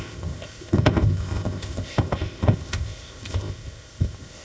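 Light clicks and knocks from a wooden cabinet door and its metal handle being fiddled with, at irregular intervals.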